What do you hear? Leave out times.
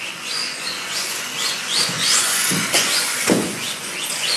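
Electric motors of 1/10-scale 4WD RC buggies whining, rising and falling in pitch as the throttle is worked.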